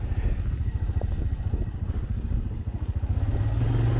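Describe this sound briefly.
Quad (ATV) engine running steadily while riding along a sandy dirt track.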